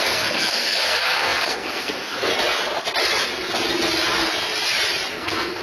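A car passing along the street through a security camera's microphone: a steady hiss of passing traffic, broken by several sharp knocks.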